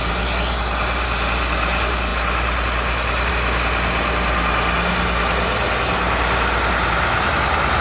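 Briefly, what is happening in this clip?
John Deere 8650 four-wheel-drive tractor's diesel engine running steadily at a low speed.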